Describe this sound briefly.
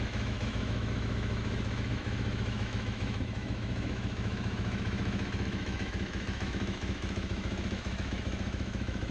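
2018 Husqvarna FC350's single-cylinder four-stroke engine idling steadily.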